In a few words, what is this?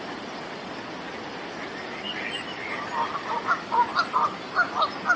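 goose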